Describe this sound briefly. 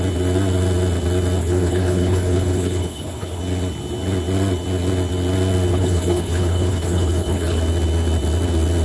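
Homemade propane pulsejet, built from a Coleman propane tank, running with a loud, steady low drone.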